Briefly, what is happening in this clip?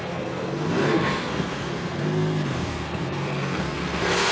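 A line of Ferraris, among them V12 grand tourers such as an FF and a 599 GTB, revving and accelerating away one after another.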